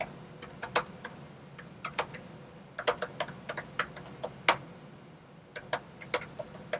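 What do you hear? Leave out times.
Typing on a computer keyboard.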